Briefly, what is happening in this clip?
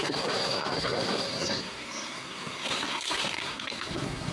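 Leaves and branches rustling as fruit is picked by hand from a tree, with scattered sharp clicks and snaps of twigs and leaves.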